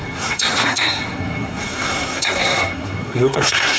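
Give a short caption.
Ceramic plates and bowls clinking and knocking as they are moved about on a stainless steel counter.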